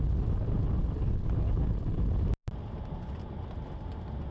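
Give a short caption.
Airliner cabin noise during landing.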